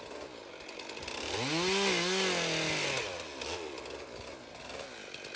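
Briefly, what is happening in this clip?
Stihl chainsaw running.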